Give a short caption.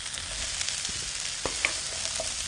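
Food frying in oil in a pan.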